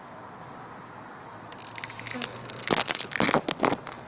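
A spray bottle misting fragrance over journal pages: a rapid run of short hissing spritzes starting just under two seconds in, with a few knocks from handling.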